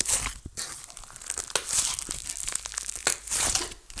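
Thick blue slime squeezed and kneaded by hand: a dense, sticky crackling with many small clicks and pops that comes in irregular swells as the hand presses into it and lets go.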